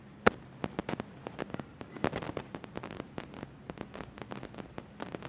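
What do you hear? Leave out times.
An irregular run of sharp clicks and crackles.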